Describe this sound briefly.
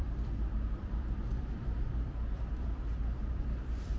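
Steady low rumble of road traffic on a city street, with no single event standing out.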